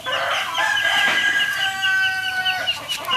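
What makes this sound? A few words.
chicken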